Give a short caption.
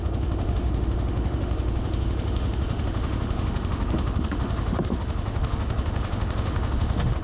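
A small engine running steadily, with a fast low thumping and a steady hum.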